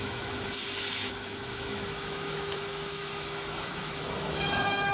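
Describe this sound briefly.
CNC wood router spindle running with a steady whine, and a louder, higher-pitched scream in three long spells as the spinning bit cuts grooves into the wood panel.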